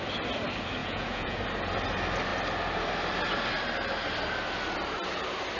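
City transit bus running through a street intersection in busy traffic, a steady engine hum under the street noise, with a faint high whine slowly falling in pitch midway through.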